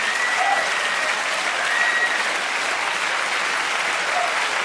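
Audience applauding steadily after a stage performance, with a couple of faint high whistled tones in the first half.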